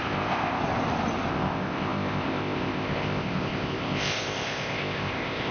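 A city bus engine running as the bus drives past close by, with a short hiss of compressed air about four seconds in.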